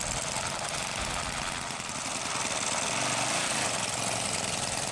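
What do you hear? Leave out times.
Kolm 65 cc four-stroke engine and propeller of a large-scale RC Demoiselle model running on the ground at varying speed.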